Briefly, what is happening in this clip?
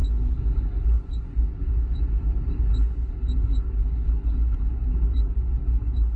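Steady low rumble of wind and road vibration on a bicycle's handlebar-mounted camera riding along a highway shoulder.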